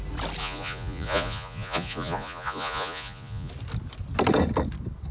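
Scattered knocks and clatter of fishing gear against a canoe as a hooked fish is played and a wooden landing net is picked up, with one louder knock about four and a half seconds in.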